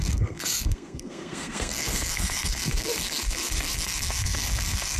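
Fly reel's click-pawl ratchet ticking in a steady run, several clicks a second from about two seconds in, as line is wound in on a hooked fish. Wind hisses on the microphone, with a few handling knocks at the start.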